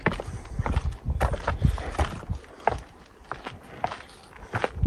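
Footsteps on a stone-paved mountain path at a steady walking pace, a faint step about every half second to second. Brief voices of passing hikers come at the very start.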